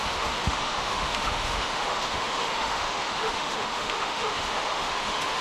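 Small forest stream running in a steady babble, with scattered faint ticks on top.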